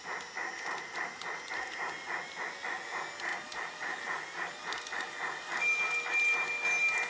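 Piko G-scale BR 80 model steam locomotive running with steam chuffs that pick up from about two to over three a second as it gathers speed. A steady high tone comes in near the end.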